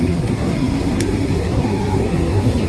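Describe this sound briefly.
Cabin noise of a twin-engine Boeing jet airliner taxiing: a steady low rumble of the engines heard through the fuselage, with no rise in thrust.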